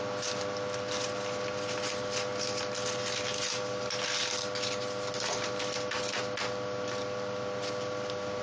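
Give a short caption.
Folded paper origami skeleton hands being handled and flexed.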